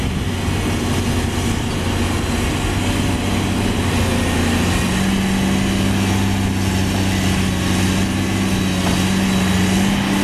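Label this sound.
construction machinery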